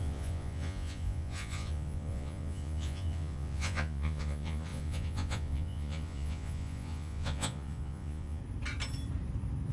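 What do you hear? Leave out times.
Scattered sharp metallic clicks and clinks from hand work on a car's front suspension.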